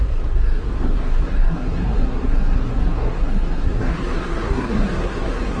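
Traffic noise with a bus engine running, a steady low rumble. The sound changes abruptly about four seconds in.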